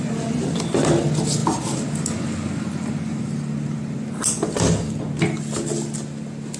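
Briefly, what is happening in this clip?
Hands working at a small cardboard box, cutting its seal with scissors.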